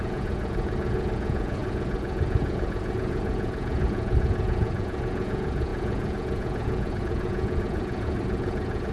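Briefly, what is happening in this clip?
Small kei car's engine idling steadily.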